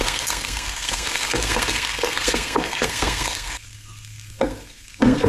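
Silicone-tipped tongs knocking and scraping against a non-stick air fryer basket as hot chicken wings are turned, over a sizzle of fat in the basket. The sizzle drops away about three and a half seconds in, and near the end there is one loud knock.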